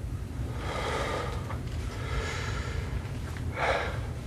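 A man breathing heavily in a tense pause: soft breaths in and out, with a sharper breath just before four seconds in, over a low steady hum.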